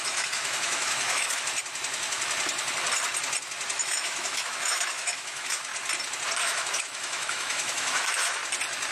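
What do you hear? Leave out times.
Automatic vial filling and crimping machine running: a dense, continuous clatter of glass vials knocking against each other and the rotary feed table, over the machine's rattling mechanism.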